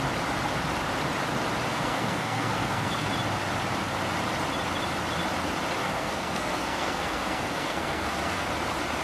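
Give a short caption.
Steady rushing of flowing river water, with a faint low rumble that comes and goes underneath.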